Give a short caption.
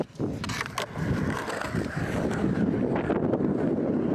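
Skateboard wheels rolling on concrete: a few knocks.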